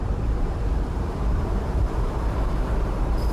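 Steady low rumble, joined about three seconds in by short high chirps repeating evenly about two to three times a second.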